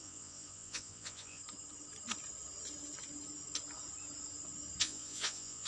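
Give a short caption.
Crickets chirring steadily in a high, continuous drone, with scattered faint clicks and taps throughout.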